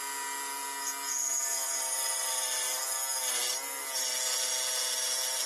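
Craftsman scroll saw running with a faint, steady buzz as it cuts through soft wood; its pitch sags briefly about three and a half seconds in.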